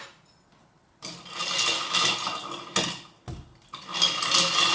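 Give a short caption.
Ice cubes in salted ice water being stirred in a glass beaker, a continuous fast clinking and rattling of ice and the stirrer against the glass.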